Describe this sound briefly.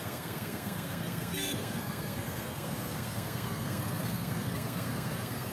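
Floodwater rushing and churning across a road: a loud, steady rush of water.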